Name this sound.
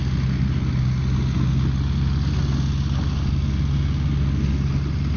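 tractor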